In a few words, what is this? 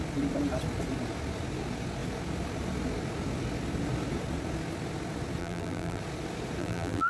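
engine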